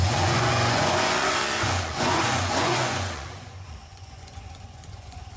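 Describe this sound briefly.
GM 5.3 L LM7 iron-block V8 with a mild cam, believed to be a BTR Stage 2 truck cam, revved by hand at the carburetor throttle. The revs rise and fall quickly several times on its light stock flex plate.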